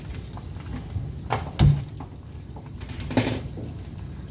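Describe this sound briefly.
Wooden spatula stirring chana dal and urad dal frying in oil in a kadai.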